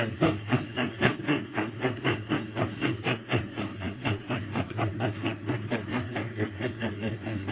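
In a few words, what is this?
toy train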